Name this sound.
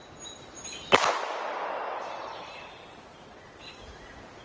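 pistol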